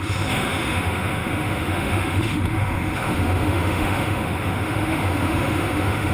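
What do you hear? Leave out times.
Steady rush of wind buffeting the helmet-camera microphone as a skydiver flies under an open canopy, swelling louder a few times.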